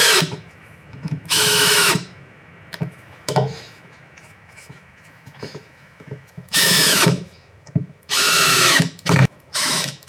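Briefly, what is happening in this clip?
Power drill spinning a metal rod held in two pillow-block bearings: a string of short trigger pulls, each rising and falling in pitch.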